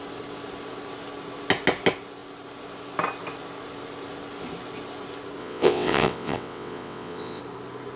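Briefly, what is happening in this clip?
Glass pan lid and a stirring utensil clattering and scraping against a pan as rice cakes and bok choy are stirred, in scattered clusters of sharp knocks, over a steady hum.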